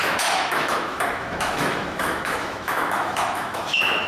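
Table tennis rally: the ball clicks off the bats and bounces on the table in a quick, steady back-and-forth. Near the end there is a short high squeak.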